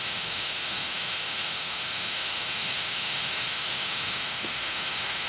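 Chopped fenugreek leaves sizzling in hot oil in a pan, a steady hiss.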